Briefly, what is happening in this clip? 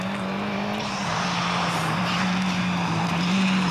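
Rally car engines revving hard on a loose gravel stage, the pitch climbing and dropping again and again as the drivers lift off and change gear, over a hiss of tyres and flung gravel.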